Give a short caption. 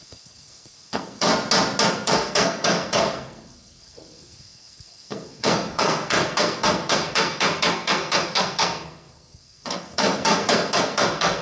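Body hammer tapping quickly on the sheet metal of a 1950 Chevy truck cab, with a block of wood behind the panel as a dolly, knocking down a high spot around the antenna hole.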